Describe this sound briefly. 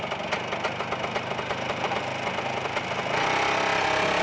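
1974 Snowbug Superbug single-ski snowmobile's single-cylinder Sachs two-stroke engine running under throttle as the machine drives.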